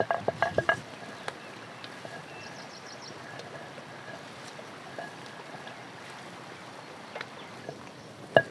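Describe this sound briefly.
Wooden pestle pounding cinnamon and cloves in a stone mortar.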